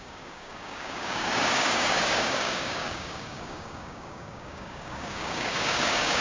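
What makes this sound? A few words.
ocean waves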